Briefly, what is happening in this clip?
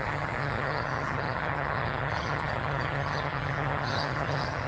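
A steady low rumble of outdoor background noise, with faint, irregular small clicks of a cat chewing wet food.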